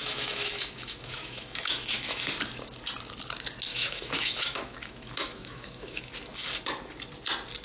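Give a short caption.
Snow crab legs and knuckles being cracked and eaten up close: irregular sharp shell cracks and snaps mixed with chewing.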